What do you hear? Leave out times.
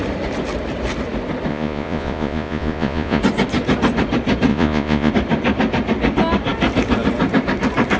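Steam locomotive hauling a train across a stone viaduct.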